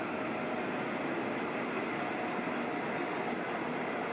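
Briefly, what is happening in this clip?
Double-deck regional train rolling past along the platform in an underground station hall, with a steady loud rumble of wheels on rail.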